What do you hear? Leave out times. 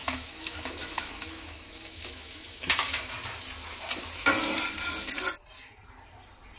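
Small fish frying in hot oil in a pan.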